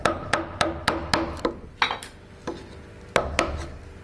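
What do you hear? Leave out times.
A wooden mallet strikes the handle of a carving gouge, driving the blade into a wooden log. The sharp knocks come in quick runs of several strokes with short pauses between.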